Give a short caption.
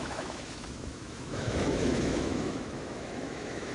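Ocean surf washing up the beach, with wind on the microphone.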